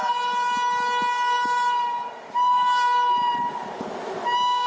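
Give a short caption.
WAP7 electric locomotive's air horn sounding in long, almost continuous blasts with short breaks, getting louder as the express approaches at speed, with train rumble building underneath.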